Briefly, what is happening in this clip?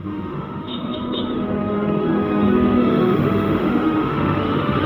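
Road traffic: a light cargo truck passes close by.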